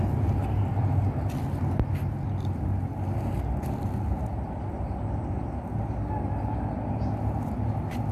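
Steady low outdoor rumble, with a single sharp click about one and a half seconds in.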